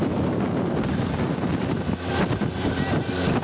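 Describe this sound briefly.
Modified four-wheel-drive off-road vehicle's engine running loudly under way, heard from its open-sided cab, with wind buffeting the microphone.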